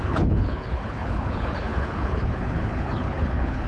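The front passenger door of a 2012 Toyota Alphard being shut: one solid thud about half a second in.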